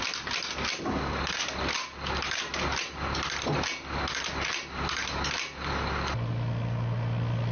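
Sharp metallic clicks and clacks from an M240B machine gun being handled and worked by hand, dozens of them in quick irregular succession. They stop abruptly about two-thirds of the way in, and a steady low hum follows.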